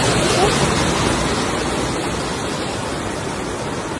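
Fast-flowing floodwater rushing through a street, a steady loud noise of torrential water. It cuts out for a moment near the end.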